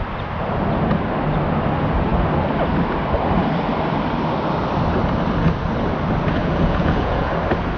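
Wind rumbling on the microphone over the swish and slosh of a kayak paddle working the water as the boat is spun in a full circle. The hiss thins out suddenly near the end.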